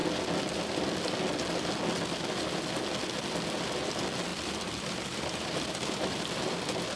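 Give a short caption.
Rain falling on a car's windshield and roof, heard from inside the cabin over the steady noise of the car and its tyres on a wet road, with faint scattered drop ticks.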